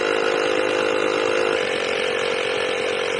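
Portable 12 V Osram tyre compressor running steadily while inflating a van tyre to 2 bar, its note shifting slightly about halfway through. It cuts off suddenly at the end as it is switched off.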